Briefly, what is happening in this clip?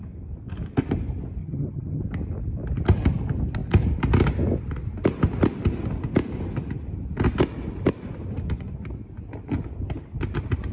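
Fireworks display: a rapid, continuous string of bangs and crackling bursts over a low rumble.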